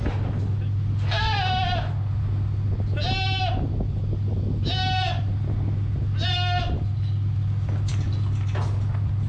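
Goat bleating five times: four short calls at even spacing, about one every second and a half, then one more near the end, over a steady low hum.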